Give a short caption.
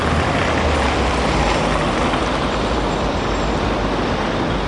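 City street traffic: cars and trucks driving past with a continuous engine and tyre rumble that swells as each vehicle goes by.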